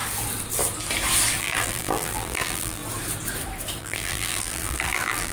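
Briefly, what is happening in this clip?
A hand squeezing and kneading a stiff grated-potato and flour dough in a plastic bowl, with scattered light knocks and clicks against the bowl.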